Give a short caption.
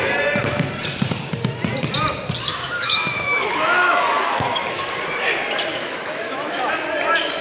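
Live basketball game sound in a large gym: a basketball bouncing on the hardwood court amid echoing voices of players and spectators.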